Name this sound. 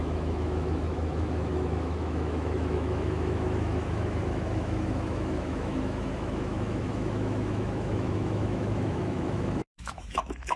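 piglet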